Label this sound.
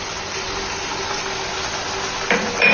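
dishes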